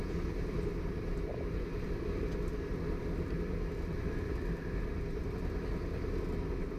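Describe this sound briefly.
Class 153 diesel railcar running at speed, heard from inside its rear cab: a steady low rumble of the underfloor Cummins diesel engine and the wheels on the rails.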